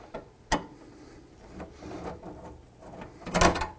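Phillips screwdriver backing out a housing screw from the stainless steel top of a Quick Mill Pathfinder espresso machine: faint scraping and light metal clicks, with a sharp click under a second in and a louder clatter of clicks near the end.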